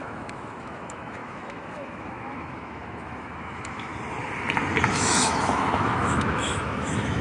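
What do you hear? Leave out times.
City street traffic.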